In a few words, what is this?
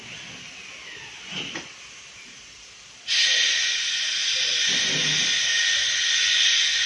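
hiss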